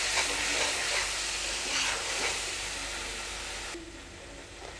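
Chopped onions sizzling in hot oil in a kadhai, with a steel spatula stirring and scraping through them. The sizzle falls away abruptly about three and a half seconds in.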